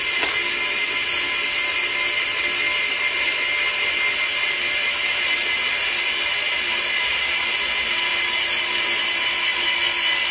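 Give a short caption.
Electric motor and gearing of a motorised Lego Technic Volvo FH16 tipper truck give a steady high whine as they lower the raised tipper body.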